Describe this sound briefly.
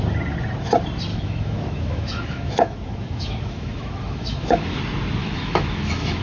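A steel cleaver chopping a carrot on a thick wooden chopping block.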